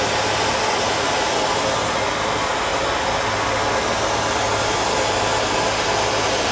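Gas torch flame burning with a steady, even hiss while molten lead is cast into bars.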